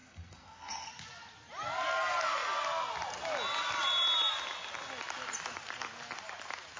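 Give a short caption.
Indoor volleyball rally: the ball is hit and bounces on the court amid shouting from players and spectators.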